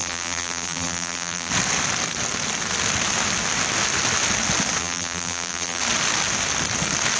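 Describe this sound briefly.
Heavy rain falling steadily, a dense hiss, with the low rolling of LHB passenger coaches passing on the track beneath it.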